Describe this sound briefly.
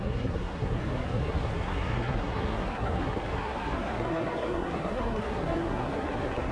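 Gusty wind buffeting the microphone over the steady rush of river water.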